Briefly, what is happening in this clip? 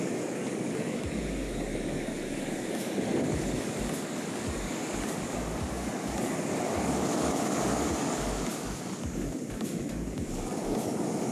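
Big ocean waves breaking and washing up a sand beach, a steady surf wash that swells and ebbs.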